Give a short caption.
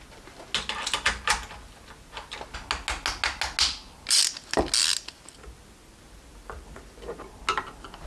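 Hand assembly of small metal parts: scattered clicks and clinks of screws, washers and a nut driver on aluminium rails.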